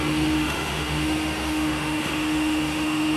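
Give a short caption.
Small electric drive motor of a model chairlift running, a steady hum with a few held tones.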